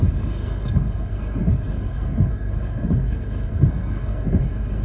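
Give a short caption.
Inside a car cabin with a steady low hum.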